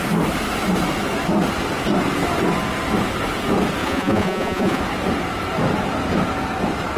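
GWR Hall class 4-6-0 steam locomotive pulling away under power: regular exhaust beats, about two a second, over a steady hiss of steam, with the coaches rolling past close by. The beats grow fainter near the end.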